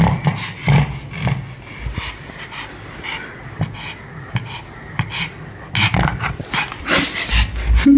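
A pug panting, with scattered knocks and rustles that grow louder from about six seconds in.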